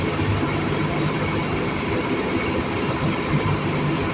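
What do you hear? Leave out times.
Steady city street noise: a constant vehicle engine hum with passing traffic.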